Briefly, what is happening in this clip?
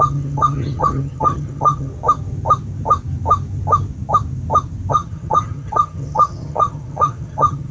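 White-breasted waterhen calling.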